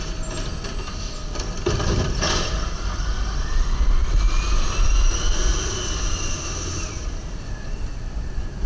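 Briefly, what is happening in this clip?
Natural-gas WM automated side-loader garbage truck emptying a recycling cart, with scattered knocks and clanks of the cart and lift arm.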